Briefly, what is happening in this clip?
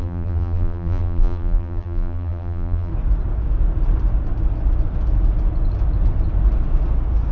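Steady low rumble of engine and road noise inside the cab of a Fiat Fiorino van driving along.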